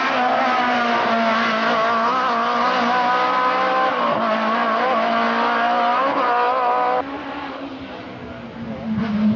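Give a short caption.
Rally cars driven hard on a tarmac stage, their engines revving up and down as they change gear through the corners, heard over several separate shots that cut suddenly a few times. The first car is an E30 BMW M3 with its four-cylinder engine.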